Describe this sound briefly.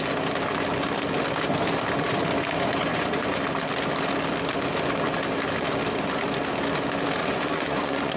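Vehicle running, a steady hum with a constant drone, with a few small clicks scattered through.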